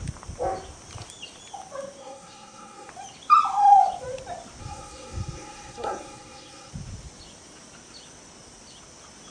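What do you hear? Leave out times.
Dogs barking and yelping now and then: a few short barks.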